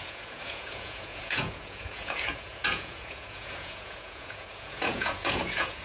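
A metal spoon stirs tripe and chopped tomatoes frying in oil in a stainless steel pot, with a steady sizzle. The spoon scrapes and knocks against the pot several times.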